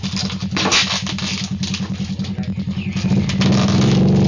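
An engine running with a steady rapid low pulse, growing louder about three seconds in, with brief crackles of plastic wrapping being handled.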